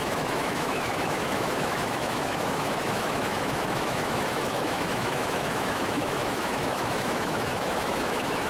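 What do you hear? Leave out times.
Waterfall, its water rushing in a steady, unbroken hiss.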